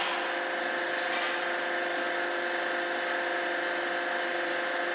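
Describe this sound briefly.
HB270 horizontal bagging baler running, filling a woven bag with loose material: a steady machine hum with several fixed tones and a few faint brief rustles.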